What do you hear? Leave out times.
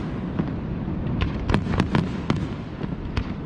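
Aerial fireworks shells bursting in a dense, continuous barrage of rapid bangs, opening with a sudden loud burst.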